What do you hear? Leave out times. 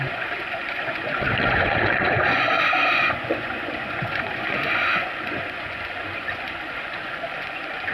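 Scuba diver breathing through a regulator underwater.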